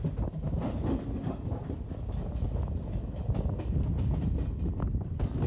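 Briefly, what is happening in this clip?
Passenger train coach running at speed, heard from on board, with wheels clattering over the rail joints.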